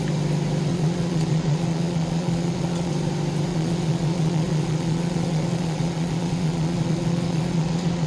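Steady low electrical hum with a slight buzz, unchanging throughout.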